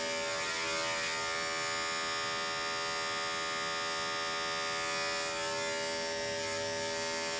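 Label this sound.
dog clippers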